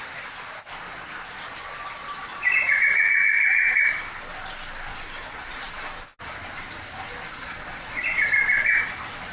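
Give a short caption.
Caged songbird calling.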